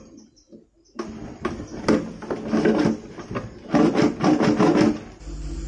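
Plastic parts of a toilet cistern's flush mechanism knocking and clattering as they are handled and fitted by hand, in two busy spells of quick knocks.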